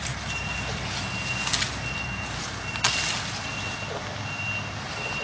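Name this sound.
beeping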